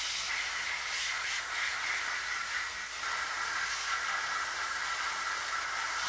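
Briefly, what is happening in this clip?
Compressed-air blowgun hissing steadily as it blows a jet of air onto a 3D print for part cooling, with a faint whistle in the hiss.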